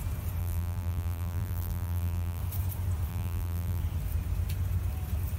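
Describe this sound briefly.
Sandhill cranes foraging in grass, with scattered soft ticks as their bills probe the turf, over a steady low rumble.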